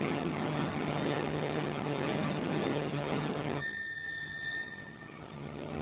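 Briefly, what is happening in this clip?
Loud, steady foundry din while molten iron is tapped from an induction furnace into a ladle.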